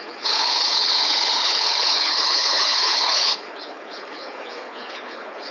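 Aerosol insecticide can sprayed in one steady hiss of about three seconds, starting about half a second in and cutting off sharply.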